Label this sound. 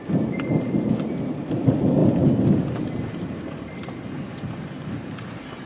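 thunderstorm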